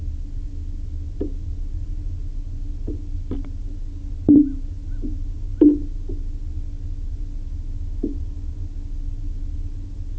Condensation had formed on the metal roof of the South Gateway Pavilion at Coler Mountain Bike Preserve. This is a geophone recording from the wood trim on the floor of the pavilion of water droplets landing on it from the roof.